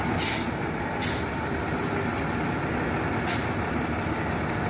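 Diesel engine of a log-laden Tata SE 1613 lorry running as the truck moves slowly, with three short hisses of air from its air brakes: about half a second in, just after a second, and about three and a half seconds in.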